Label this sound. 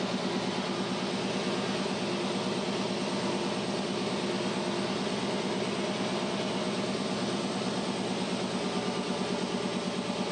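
air compressor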